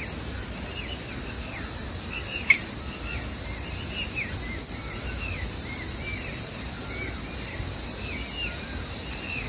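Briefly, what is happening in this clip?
Steady shrill drone of insects.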